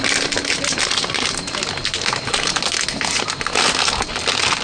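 Plastic snack bag crinkling as it is handled and opened, in a dense run of irregular crackles.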